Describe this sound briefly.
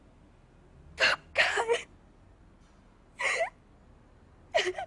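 A woman crying.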